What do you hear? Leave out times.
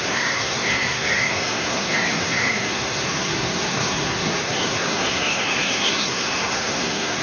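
Steady hissing rush of noise, like falling water, with small bird chirps over it.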